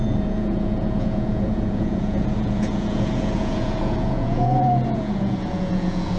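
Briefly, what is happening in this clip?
Interior sound of a MAN NG 273 M18 LPG articulated city bus, its gas engine and Voith automatic gearbox running with a steady hum and whine.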